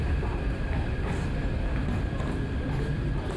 大安站, 信義路四段, Taipei City - walking into the MRT station
Away from the main road, into the MRT station